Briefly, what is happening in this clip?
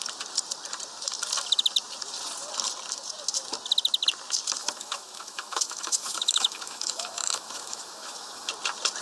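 European greenfinches at a mesh bag of peanuts: irregular sharp taps and clicks of pecking, with wing flutters and scrabbling on the wooden perch.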